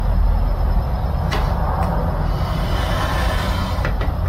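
A pen scratching along plywood as it traces around the frame of an automatic chicken coop door, with a few faint light clicks, over a steady low hum.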